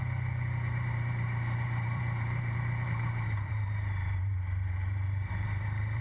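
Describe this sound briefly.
KTM 990 SMR's V-twin engine running under way, heard close to its exhaust silencer. The engine note holds steady for long stretches and steps up and down with throttle and gear changes.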